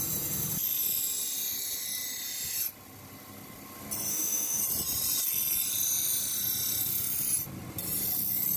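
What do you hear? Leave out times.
Forged steel banana-knife blade ground against a spinning pedestal grinding wheel: a steady, hissing grind in long passes.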